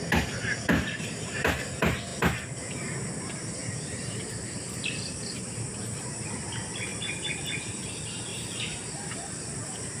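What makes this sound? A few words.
knocking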